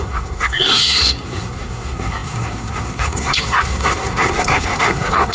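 Labrador retriever panting quickly, close by, from about halfway through, after running. About half a second in there is one brief harsh hiss.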